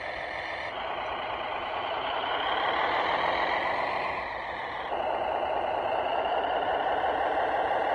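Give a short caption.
Remote-controlled Steyr model tractor running while it drags a metal roller over sand, a steady whining engine-like drive sound.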